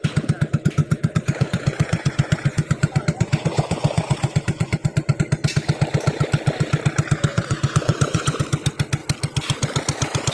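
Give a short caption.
Engine of a wooden longboat running steadily under way, with a rapid, even chug.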